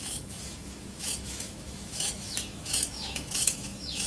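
Large tailor's scissors cutting through blouse fabric: a run of faint, irregular snips, coming closer together in the second half, some with a brief sliding rasp of the blades.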